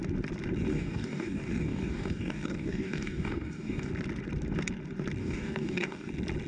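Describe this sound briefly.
Wind buffeting an action camera mounted on a mountain bike's handlebars during a fast descent on a rough dirt trail. Steady rumbling noise, with many quick rattles and knocks from the bike over bumps.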